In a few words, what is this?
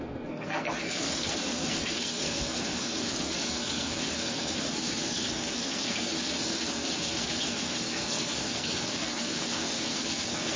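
faucet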